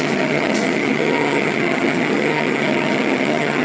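Automatic car wash heard from inside the car: a steady rush of water spray and spinning cloth brush strips against the body and windows, with two sharp knocks in the first second.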